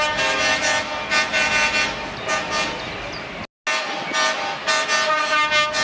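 Truck horns tooting over and over, overlapping pitched blasts that pulse every fraction of a second; the sound drops out for an instant about four seconds in.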